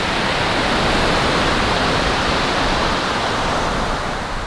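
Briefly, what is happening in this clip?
Surf on a shingle beach: a wave washing over the pebbles.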